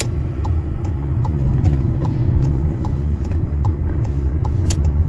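Steady engine and road rumble heard inside a moving car, with the turn indicator ticking evenly about two to three times a second as the car signals to leave a roundabout.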